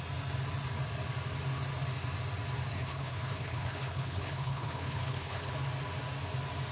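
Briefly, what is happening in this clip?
Steady low mechanical hum under a rushing hiss, like a motor or fan running in the kitchen.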